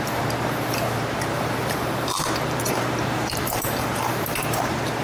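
Close-up chewing of raw yellow stingray sashimi: small wet smacks and crunches come every half second or so, with a sharper double click about two seconds in.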